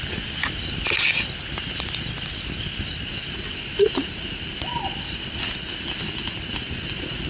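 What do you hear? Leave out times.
Night-time insect chorus.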